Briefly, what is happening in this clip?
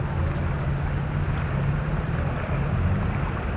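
Water sloshing and splashing around the legs of someone wading through knee-deep floodwater, with wind on the microphone.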